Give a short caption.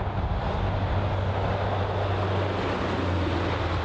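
Scania R164L 480 truck's 16-litre V8 on straight pipes, driving by under power with a deep, steady engine note.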